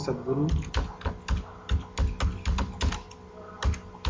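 Typing on a computer keyboard: a quick, irregular run of keystrokes that pauses briefly near the end.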